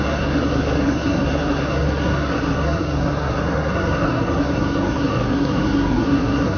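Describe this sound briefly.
An engine running steadily at an even, unchanging speed, a constant loud drone.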